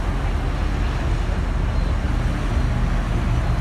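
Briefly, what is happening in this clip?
Steady outdoor ambience on a sandy seaside beach: an even wash of noise with a strong low rumble.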